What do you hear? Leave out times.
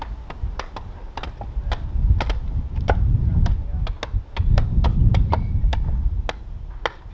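Several axes chopping and splitting green-wood logs on chopping stumps at once: a fast, irregular run of sharp knocks, overlapping in places.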